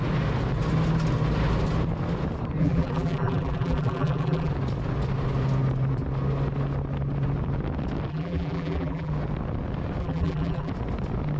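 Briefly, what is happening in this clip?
Ford Fiesta ST rally car's engine running hard at speed, heard inside the cabin, its pitch stepping up and down several times. Gravel and tyre noise hiss steadily underneath.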